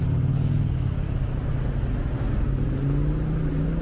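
A motor vehicle engine running close by, its pitch rising from about two and a half seconds in as it speeds up.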